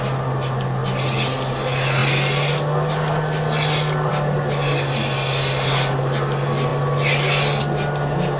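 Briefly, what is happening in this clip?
Steady low hum of a dairy barn's milking vacuum system running, with intermittent hissing from the milker units.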